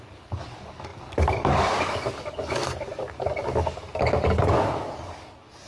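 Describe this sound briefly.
The keyboard and hammer action of a concert grand piano being handled out of the case and onto a table.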